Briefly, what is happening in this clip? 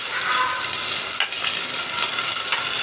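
Thickly cut onion wedges sizzling as they fry in a little oil in a kadai, stirred with a metal spoon that clicks and scrapes against the pan.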